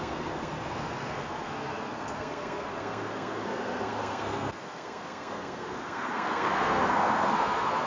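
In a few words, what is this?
ambient noise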